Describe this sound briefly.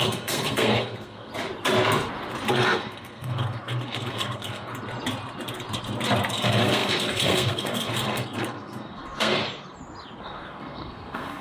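Hand-cranked metal meat grinder mincing meat and onion, a wet grinding with a pulse at each turn of the crank.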